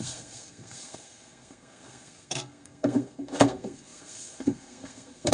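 The aluminium side door of a Mac Pro tower being set back in place and closed: handling rustle, then a series of sharp metallic knocks and clunks, the loudest about halfway through.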